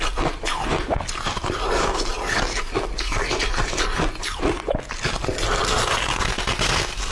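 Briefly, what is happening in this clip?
Refrozen shaved ice crunched and chewed close to lapel microphones.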